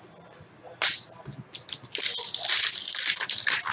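Foil trading-card pack wrapper crinkling and crackling in the hands. A single sharp crackle comes about a second in, then a dense run of crinkles fills the second half.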